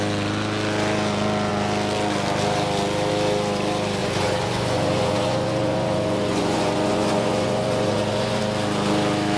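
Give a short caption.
Cub Cadet 21-inch self-propelled mower's 159cc single-cylinder engine running steadily while its blade cuts through foot-and-a-half-tall grass and weeds.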